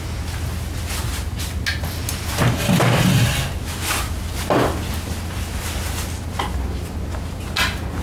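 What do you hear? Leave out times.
A person handling a canvas backpack: cloth rustling and a scatter of light knocks and thumps.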